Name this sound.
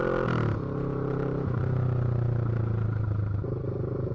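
motorcycle engine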